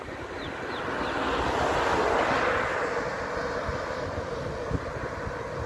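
A box truck overtaking at close range: its tyre and engine noise swells to a peak about two seconds in, then fades as it pulls away. Wind rumbles on the microphone throughout.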